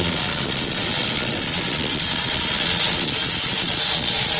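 Walkera Voyager 3 quadcopter's motors and propellers humming steadily as it flies overhead.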